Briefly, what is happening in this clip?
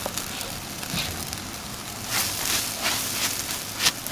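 Naan dough sizzling on the grate of a charcoal grill over hot coals: a steady hiss with scattered pops and crackles.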